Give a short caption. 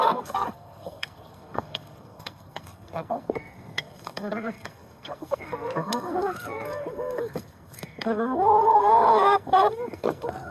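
A flock of hens feeding, clucking and giving drawn-out, wavering calls, with many quick sharp taps of beaks pecking at the feed.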